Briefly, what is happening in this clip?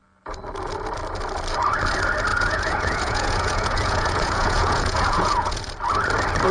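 Traxxas Slash RC truck's electric motor and drivetrain whining up and down in pitch as it speeds and slows over grass, with grass scraping under the chassis.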